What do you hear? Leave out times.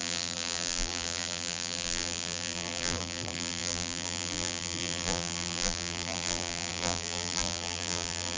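Two unrebuilt Bulleid light Pacific steam locomotives, West Country class 34007 Wadebridge and Battle of Britain class 34081 92 Squadron, double-heading a train as it pulls away: a steady steam hiss with exhaust beats that come faster as the train gathers speed.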